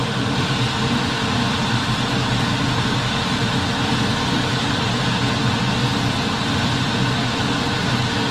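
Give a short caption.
Kitchen range hood fan running steadily: a low hum under an even rush of air, with no change in level.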